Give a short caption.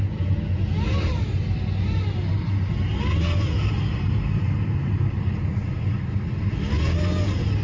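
Car driving, heard from inside the cabin.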